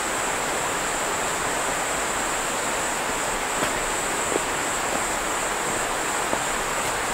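Steady rush of a mountain valley stream, with a constant high insect drone over it and a few faint ticks around the middle.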